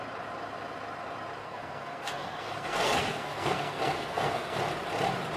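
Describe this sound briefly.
Diamond Reo semi truck's diesel engine starting.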